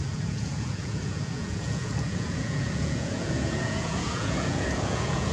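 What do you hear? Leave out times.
Outdoor background of road traffic.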